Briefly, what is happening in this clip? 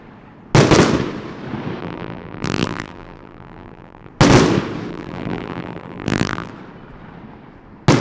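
Svea 'Trippel Decker' consumer compound firework cake firing.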